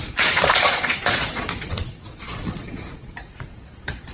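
Foil wrapper of a Pokémon booster pack crinkling as it is torn open, loudest in the first second and a half, then fainter rustling with light clicks.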